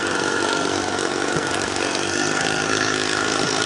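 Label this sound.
model airplane engine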